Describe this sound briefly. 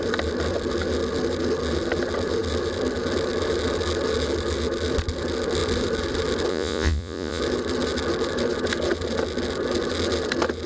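Loud, steady wind rush and low rumble on the microphone of a camera riding on a racing bicycle at speed.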